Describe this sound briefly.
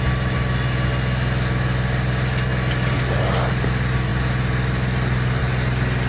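Portable trash pump's small engine running steadily at a constant speed.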